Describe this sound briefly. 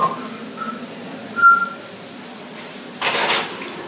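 A person whistling a short tune.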